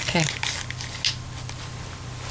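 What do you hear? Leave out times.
A house key picking at and cutting into the wrapping of a mail package: faint scattered scrapes and ticks.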